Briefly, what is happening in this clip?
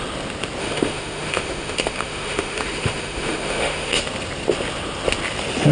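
Footsteps on dry leaf litter and brushing through small evergreens, with scattered twig snaps.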